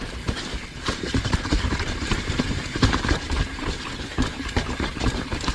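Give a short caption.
Mountain bike riding fast down a rocky trail: a constant irregular clatter and rattle of tyres hitting rocks, with the chain and frame shaking.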